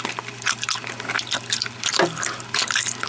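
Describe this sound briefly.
A person chewing loudly with the mouth open, with many sharp crunching clicks in quick succession, over a steady low electrical hum.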